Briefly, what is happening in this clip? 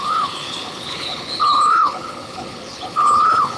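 Birds calling in trees. Faint chirps come first.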